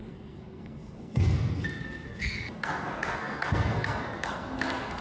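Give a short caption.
Table tennis ball clicking as it is bounced on the table and bat before a serve.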